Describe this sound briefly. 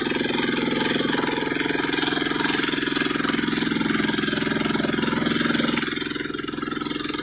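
Two-wheel hand tractor's single-cylinder diesel engine running steadily while plowing a wet rice paddy.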